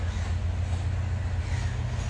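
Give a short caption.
Diesel train's engine and running gear making a steady low rumble that slowly fades, with crows cawing over it.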